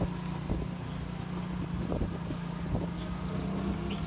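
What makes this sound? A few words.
motorcycle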